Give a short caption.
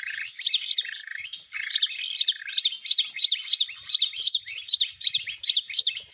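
Sogon bird calls in rapid, unbroken chirps: the recorded lure call played from an MP3 player to draw spiderhunters down to a sticky rod.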